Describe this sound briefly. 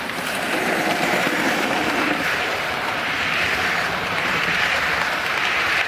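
Model express train passing close by, an E645 electric locomotive hauling a rake of coaches.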